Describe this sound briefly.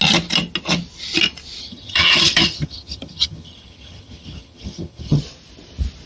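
Handling noise: small hard objects rubbing and clattering in three short bursts.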